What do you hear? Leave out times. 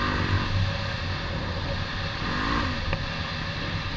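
Trail motorcycle's engine running while riding a rough dirt track, revving up and dropping back again and again as the throttle is worked. Scattered knocks and rattles come from the bike over the bumps.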